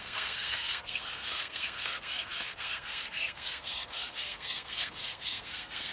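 A carbon fishing pole is being shipped back hand over hand with a hooked fish on, sliding through the angler's hands. There is one longer rubbing slide in the first second, then a steady run of rubbing strokes, about two to three a second.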